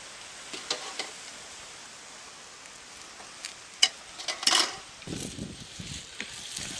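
Spiced-batter-coated raw banana slice deep-frying in hot oil in an iron kadai over a wood fire, the sizzling swelling about two-thirds of the way in as the fresh piece goes in. A few sharp metal clinks come just before it.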